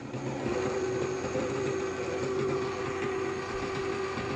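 Kenwood Chef stand mixer running at a slow speed, its beater working flour into cake batter: a steady motor whine.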